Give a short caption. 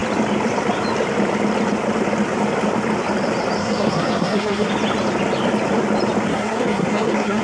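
Steady rush of running water, an even unbroken wash.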